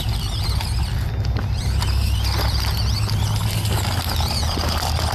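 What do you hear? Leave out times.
Axial SCX24 micro RC crawler climbing over loose dirt and rocks: its small electric motor and gears whine faintly, rising and falling with the throttle, while small stones click under the tyres.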